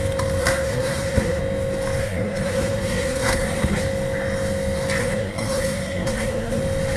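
Hands rubbing flour and oil together in a stainless steel bowl: soft brushing with a few light taps and scrapes against the metal, under a steady humming tone.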